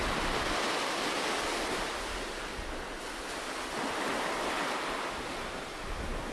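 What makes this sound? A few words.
ocean waves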